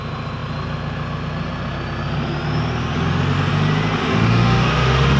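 Mahindra Thar's diesel engine running through a T8 aftermarket performance exhaust: steady at first, then revving up and getting louder over the second half, with a high whistle rising in pitch as it climbs.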